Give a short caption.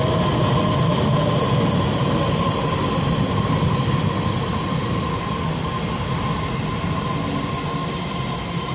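Taiwan Railways EMU3000 electric multiple unit sounding a short horn blast as it approaches.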